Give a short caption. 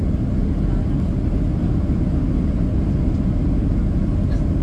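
Steady low rumble inside the cabin of a Boeing 767-300 airliner: engine and airflow noise, unchanging throughout.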